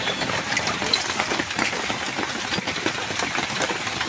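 Hot oil crackling and sizzling in a karai as dough biscuits deep-fry, a steady dense crackle.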